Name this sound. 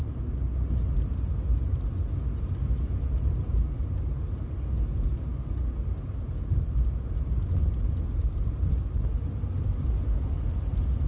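car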